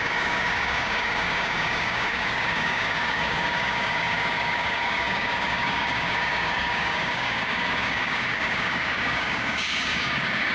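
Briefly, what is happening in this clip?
Model diesel locomotives running a freight train on a model railroad: a steady whirring of motors and wheels on the track with a constant whine.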